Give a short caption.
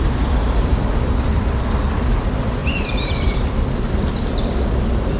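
Common buzzards calling.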